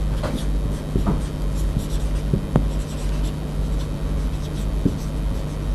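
Whiteboard marker writing on a whiteboard: faint, irregular short strokes and taps of the tip against the board, over a low steady hum.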